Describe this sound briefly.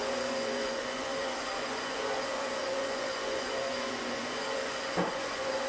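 Vacuum cleaner running steadily with a constant motor whine as it is pushed forward and pulled back over thick plush carpet to lay down lines.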